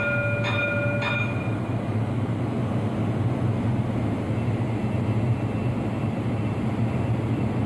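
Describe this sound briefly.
Alicante light-rail trams running through an underground station: a steady rail rumble.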